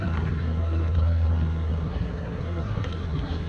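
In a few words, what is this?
boat motor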